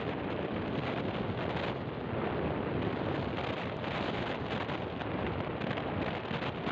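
Loud, steady rush of wind buffeting a microphone that is moving along a road, with a low rumble underneath.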